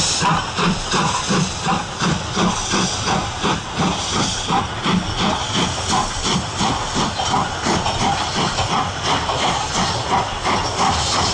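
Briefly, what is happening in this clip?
Two-cylinder LNER B1 class 4-6-0 steam locomotive working a train uphill.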